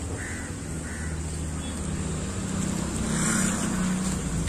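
A crow cawing several times, the loudest call about three and a half seconds in, over a steady low hum.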